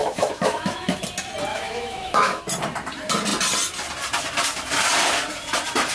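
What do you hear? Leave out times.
Stainless steel vessels and plates clattering and clinking as they are handled and stacked, with many sharp metal knocks throughout.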